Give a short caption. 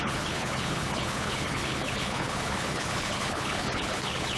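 Forest background with a steady outdoor hiss and many faint, short bird chirps scattered across it.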